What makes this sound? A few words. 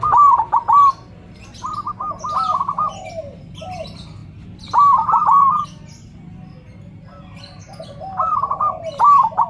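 dove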